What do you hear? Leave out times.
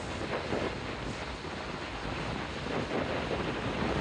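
Ægissíðufoss waterfall on the Ytri-Rangá river, white water rushing steadily over rock ledges, with wind buffeting the microphone in uneven gusts.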